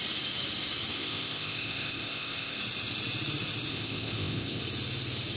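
Hot-air plastic welding gun blowing a steady hiss of hot air as a polypropylene welding rod is melted into a tank seam, with a low motor hum underneath that grows a little stronger midway.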